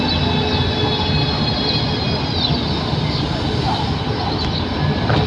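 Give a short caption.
Renfe Civia electric commuter train running slowly along the platform with a steady rumble.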